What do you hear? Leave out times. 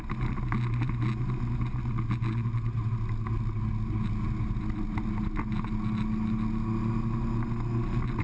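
Yamaha R1 inline-four motorcycle engine running under way, heard from the fuel tank.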